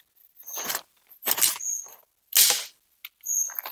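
Plastic tarp sheet being pulled taut over a shelter frame: three sharp snaps about a second apart, the third the loudest, then a softer crinkling rustle near the end.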